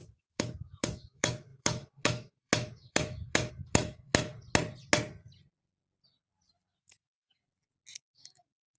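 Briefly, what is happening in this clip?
A hatchet knocking a knife blade into a wooden block screwed onto a cow's hoof, to split the block away.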